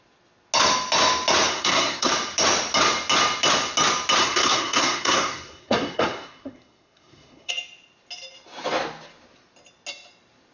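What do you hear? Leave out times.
A hammer rapidly striking a steel chisel against a brake rotor rusted onto its wheel hub (Toyota Land Cruiser 100 Series front), to work the two apart.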